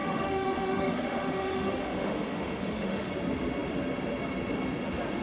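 Vande Bharat Express train rolling slowly past along the platform. A steady chord of several tones sounds over the running noise and fades out about two seconds in.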